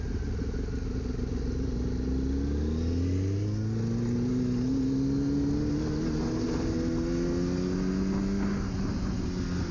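Sport bike engine heard from the rider's seat, under way in traffic; its pitch climbs steadily as the bike accelerates from about two and a half seconds in, then falls back near the end.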